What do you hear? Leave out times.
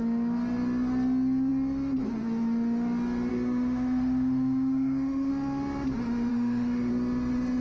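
Peugeot 208 R2 rally car's four-cylinder engine, heard from inside the cabin, driven hard at high revs on a stage.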